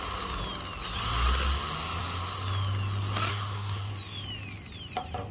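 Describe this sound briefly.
Electric hand drill with a small bit boring into the kerfed end of a Siamese rosewood axe handle.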